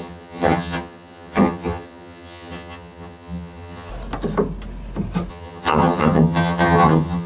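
Howard Miller grandfather clock ticking about once a second, with its wooden case being handled as the side door is opened. About five and a half seconds in comes a loud burst of rubbing and knocking against the wood as an arm reaches inside the case.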